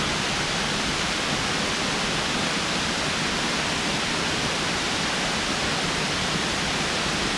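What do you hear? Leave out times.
Steady, even hiss with no distinct sounds in it.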